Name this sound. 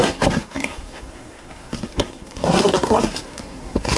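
cardboard box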